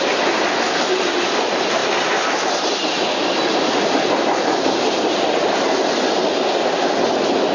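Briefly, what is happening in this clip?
Freight cars of a mixed freight train rolling past: a steady rumble and clatter of steel wheels on rail, with clicking over the rail joints.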